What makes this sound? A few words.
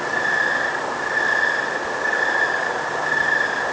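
cricket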